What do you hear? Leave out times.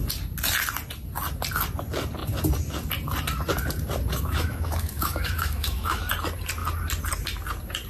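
Close-miked chewing of a mouthful of curry and rice, with many quick wet clicks and smacks from the mouth. A steady low hum runs underneath.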